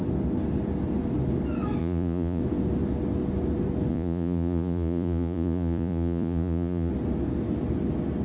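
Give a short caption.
Cabin noise inside a Waratah A-set electric train running, a steady rumble of wheels on rail with a constant hum underneath, as the train pulls into a station platform.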